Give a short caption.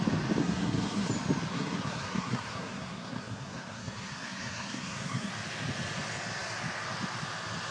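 Tractor engine running steadily while mowing grass.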